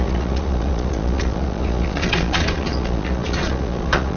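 A few light, irregular clicks and taps of a metal spoon against a wooden cup as a drink is stirred and the spoon is lifted out, the sharpest about halfway through.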